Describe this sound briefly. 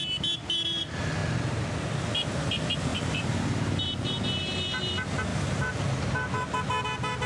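A large convoy of motorcycles passing close by, engines running, with horns tooted again and again in short beeps, several at a time at different pitches.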